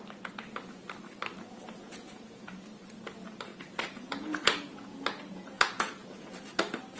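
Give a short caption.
Irregular light clicks and knocks of a Crompton table fan motor's metal housing and plastic fittings being handled and worked apart by hand.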